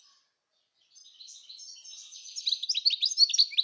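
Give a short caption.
European goldfinch singing.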